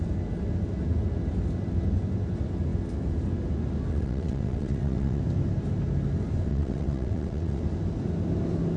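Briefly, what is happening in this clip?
Boeing 737-800's CFM56-7B jet engines at takeoff thrust, heard inside the cabin during the takeoff roll: a loud, steady low roar mixed with runway rumble.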